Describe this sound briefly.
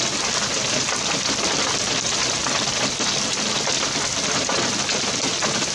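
Light rain falling steadily in a pine forest, a dense, even patter of many small drops.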